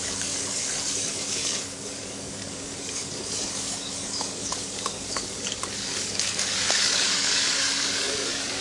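Fine water spray hissing steadily, swelling louder for a couple of seconds about two-thirds of the way in, with scattered faint ticks of droplets.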